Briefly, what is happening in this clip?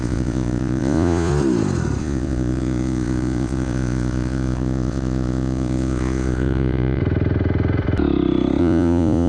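Onboard sound of a Honda dirt bike's engine under way, its pitch climbing and falling again and again as the throttle is opened and closed.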